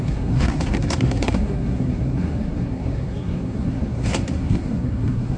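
Grocery store ambience: a steady low hum, with a few short clicks and rustles over it in the first second or so, again about four and a half seconds in, and near the end.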